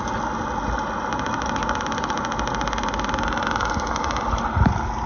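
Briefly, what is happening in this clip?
Underwater hydrophone audio played through a small portable speaker: a steady engine drone.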